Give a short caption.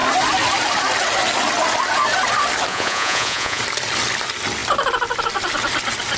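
Salmon steaks sizzling steadily in hot oil in a frying pan.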